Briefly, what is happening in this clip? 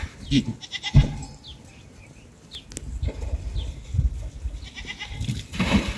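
A herd of goats bleating, several calls overlapping.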